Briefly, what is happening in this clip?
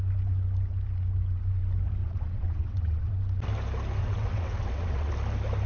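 A boat's motor runs with a steady low hum.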